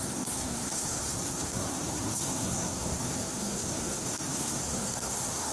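Meat sizzling in a wire grill basket over campfire coals: a steady hiss, with the fire giving a few sharp crackles.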